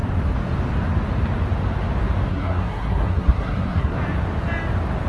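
Steady low outdoor rumble, without clear pitch or rhythm.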